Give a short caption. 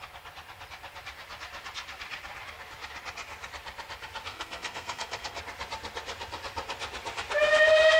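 Bulleid 'Battle of Britain' class three-cylinder steam locomotive 34072 '257 Squadron' approaching under steam, its exhaust beats growing steadily louder.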